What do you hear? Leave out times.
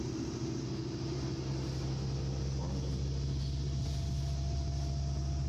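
Cummins ISL straight-six diesel engine of a 2006 New Flyer D40LF city bus running with a steady low drone.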